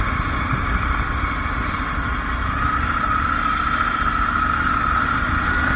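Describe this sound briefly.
Triumph Tiger adventure motorcycle's three-cylinder engine running at low road speed: a steady low rumble with a faint whine that rises and falls slightly.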